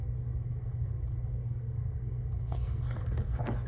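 Steady low room hum. In the last second or so, light paper rustling and a soft knock as the paperback coloring book is lowered and set down.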